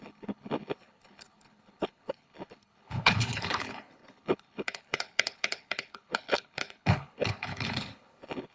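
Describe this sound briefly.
Small hard plastic pieces of a toy doctor play set clicking and clattering as they are picked up, handled and set down, with the clear plastic storage box they sit in knocking now and then.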